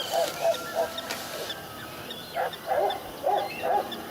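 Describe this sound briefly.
Wild animals calling.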